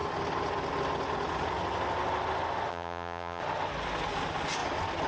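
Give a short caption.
Scania 141's V8 diesel engine idling steadily, heard close to its exhaust pipe.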